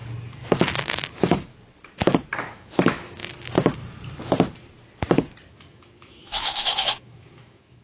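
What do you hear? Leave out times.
Plastic dolls and toys handled on a tiled floor: a series of about seven sharp knocks and scrapes.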